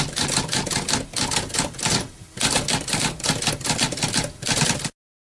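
Typewriter keys striking in quick succession, with a brief pause about halfway and a sharper stroke right after, stopping abruptly about four and a half seconds in.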